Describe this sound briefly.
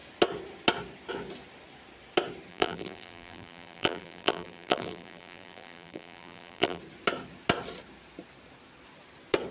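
A hand chisel chopping into the hollow of a wooden trough being carved out.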